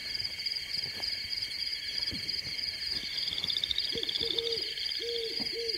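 Night-forest ambience: steady cricket chirring, with a run of short owl hoots in two groups about three and a half to five and a half seconds in.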